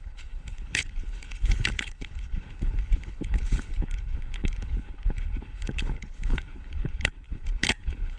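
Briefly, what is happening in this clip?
A dog running through snow and dry corn stalks, heard from a camera on its back: irregular crunching, rustling and knocking as stalks and snow brush the mount, over a steady low rumble from the jostling camera.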